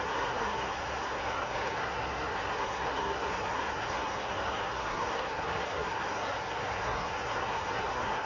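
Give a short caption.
Caterpillar 395 hydraulic excavator's C18 diesel engine running steadily, with a steady whine over it.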